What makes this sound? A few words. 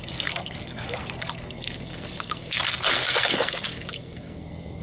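water splash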